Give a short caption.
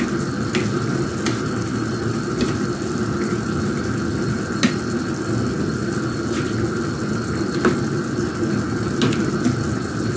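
Meat broth boiling in a large enamel pot, a steady bubbling hiss, while a metal spoon skims the foam off its surface, with a dozen or so light, irregular clinks of the spoon.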